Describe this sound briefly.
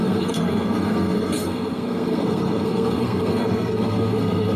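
Hand wrench working the transmission mounting bolts under a Daihatsu Gran Max.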